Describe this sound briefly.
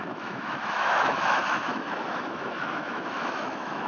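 Road traffic passing.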